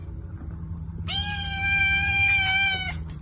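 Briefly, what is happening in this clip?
A tabby kitten meowing over and over: about six drawn-out, high-pitched meows, each rising and falling in pitch, with a steady low hum beneath.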